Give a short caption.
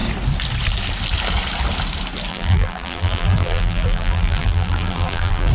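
Kayak on a river, heard from a camera mounted on the boat: quiet water sounds and a low wind rumble.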